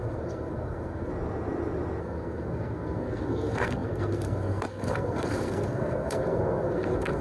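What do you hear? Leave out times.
Softballs smacking into leather fielding and catcher's mitts as the ball is thrown around the infield: sharp pops a handful of times.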